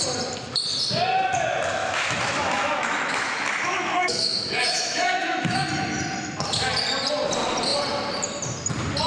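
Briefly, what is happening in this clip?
Live basketball game sound in a large gym: a ball bouncing on the hardwood court and players calling out, echoing in the hall.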